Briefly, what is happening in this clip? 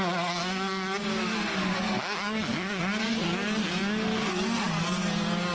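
Two-stroke motocross bike engines revving up and down over and over, the pitch rising and falling as riders open and close the throttle.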